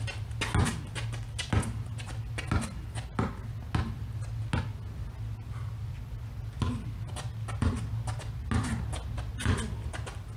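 Basketball bouncing on a concrete driveway in a dribble of about one bounce a second, as the dribbler works between-the-legs hesitation moves. The bounces grow fainter in the middle and louder again near the end.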